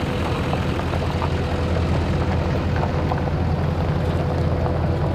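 Pickup truck's engine running as it tows a loaded boat trailer slowly past, a steady low rumble with a faint hum and a few light clicks.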